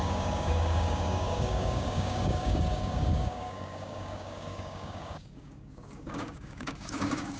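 Backpack leaf blower running at full blast, a loud steady rush of air over its engine's hum; it drops away about three seconds in. Fainter scattered noises follow.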